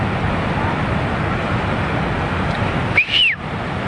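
Steady rush of a flooded stream. About three seconds in comes one short, high whistle that rises and then falls, louder than the water, which briefly cuts out under it.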